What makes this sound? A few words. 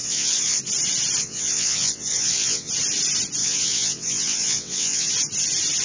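spray gun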